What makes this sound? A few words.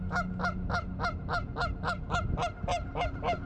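goose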